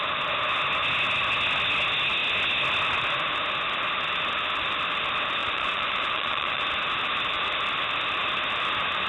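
Motorcycle at track speed, heard from a camera mounted on the bike: a loud, steady rush of wind mixed with engine noise, with no clear rises or falls in revs.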